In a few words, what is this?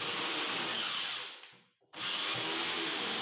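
drill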